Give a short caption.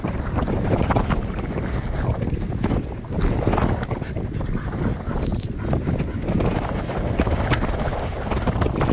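Wind buffeting an action camera's microphone: a loud, gusty rumble that rises and falls throughout.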